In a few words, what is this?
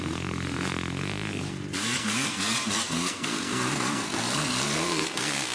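ATV engine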